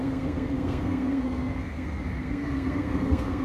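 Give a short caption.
JR East E657 series electric limited express train passing at speed.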